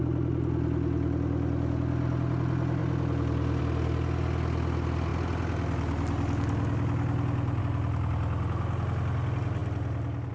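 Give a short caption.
An engine running steadily and loud at a constant speed.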